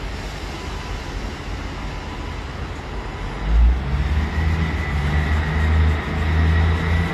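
A train approaching through the station: a heavy low rumble comes in suddenly about four seconds in and keeps building, with a thin high whine above it.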